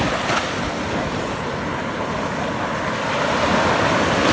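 Small sea waves breaking and washing up a sandy beach, with wind gusting on the microphone. The surf swells louder near the end.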